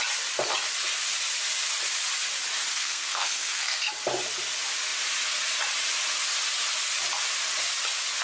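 Minced pork and diced long beans sizzling in a wok over high heat while being stir-fried. A steady hiss of frying, with a few knocks and scrapes from the metal ladle against the pan.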